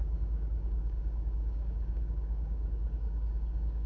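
Steady low rumble of a car heard from inside the cabin as it drives slowly along a dirt track.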